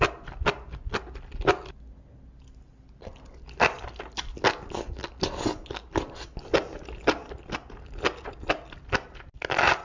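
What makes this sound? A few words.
crunching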